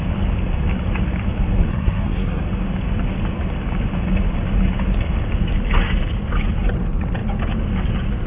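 Wind buffeting the microphone: a steady low rumble, with a few faint ticks about five and a half seconds in.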